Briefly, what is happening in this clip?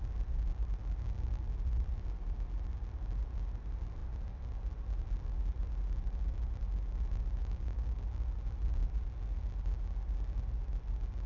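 Car cruising steadily along a paved highway, heard from inside the cabin: a continuous low engine and road rumble with no gear changes or other events.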